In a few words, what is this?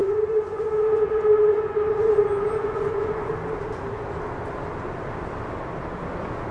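steam locomotive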